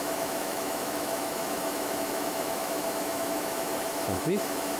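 Steady fan hum and hiss, with a few constant tones running underneath.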